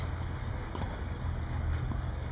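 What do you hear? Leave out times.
Tennis rally on a clay court.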